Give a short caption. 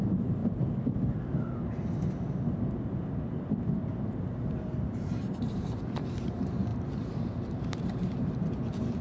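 Steady low rumble of a JR Central N700 Series Shinkansen heard inside the passenger cabin as the train runs into a station, slowing to stop.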